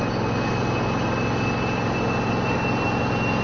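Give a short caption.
Hawker Siddeley Nimrod's Rolls-Royce Spey turbofan engines running as the jet taxis, a steady jet noise with a thin high whine slowly rising in pitch.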